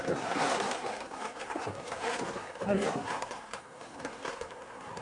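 Crinkling rustle of gift wrapping and paper being handled, mostly in the first two seconds, with a short spoken word about halfway through.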